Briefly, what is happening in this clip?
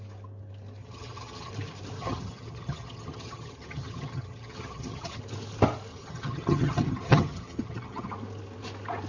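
Kitchen tap running into a sink while cookware is washed by hand, with scattered clinks and knocks of pot lids and a mug against the sink and each other.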